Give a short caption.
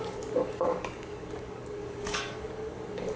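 Raw pork rib pieces being set by hand into an empty stainless steel stockpot: a few soft knocks and light taps against the metal, over a faint steady hum.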